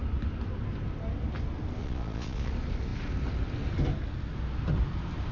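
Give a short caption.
Road traffic on a rain-wet street.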